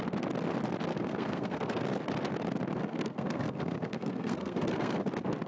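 Wind buffeting an iPhone's microphone: a loud, unbroken rumble that flutters constantly.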